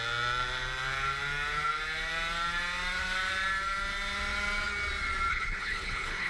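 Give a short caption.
Go-kart engine heard from the driver's seat, revving up along the straights and dropping in pitch as the kart slows for corners, over and over.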